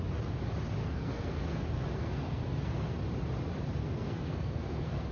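Subway train running past at speed: a loud, steady rumble of wheels on rail.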